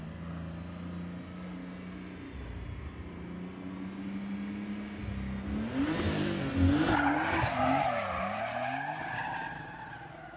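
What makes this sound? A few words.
rally car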